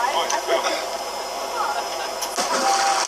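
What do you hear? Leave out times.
Children's voices calling at the water's edge.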